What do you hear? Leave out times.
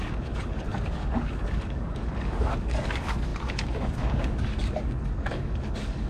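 Low wind rumble on the microphone.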